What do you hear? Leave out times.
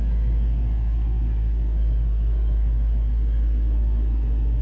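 Ford Mustang Shelby GT350R's 5.2-litre flat-plane-crank V8 idling steadily with a deep exhaust rumble.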